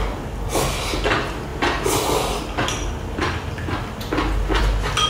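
Chopsticks clicking against ceramic bowls and the hotpot during a meal, with soft eating noises in between: a string of short, faint clicks and brief rustles, and a light ring about four and a half seconds in.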